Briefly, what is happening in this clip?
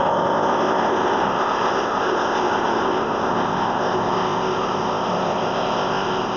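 Vehicle engine revving during a burnout.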